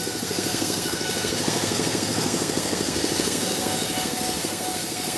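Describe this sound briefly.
Sawmill band saw running steadily and ripping mahogany into boards: a loud, continuous machine noise with a fast even throb under the hiss of the blade cutting the wood.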